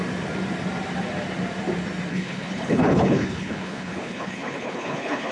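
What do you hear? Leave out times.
Steam locomotives passing close alongside, with a steady hiss of steam and running noise.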